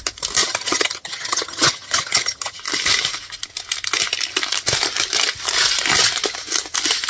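A strip of clear plastic bags holding diamond-painting resin drills crinkling as it is handled, an irregular, continuous plastic rustle with small clicks.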